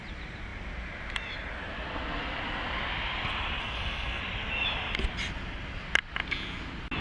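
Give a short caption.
Outdoor background noise: a steady low rumble, as of wind on the microphone.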